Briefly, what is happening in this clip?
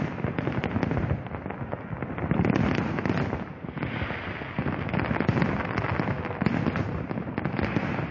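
Fireworks display.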